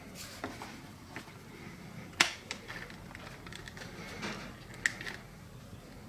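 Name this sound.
drill housing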